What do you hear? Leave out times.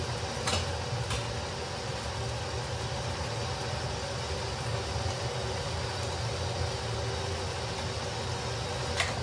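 Curry bubbling in a pan on the stove, a steady bubbling hiss over a faint steady hum. A few sharp clicks break in.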